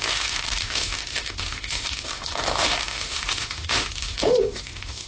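Thin plastic wrapper crinkling and tearing as it is peeled off a small mochi squishy toy: a dense run of crackles that thins out near the end.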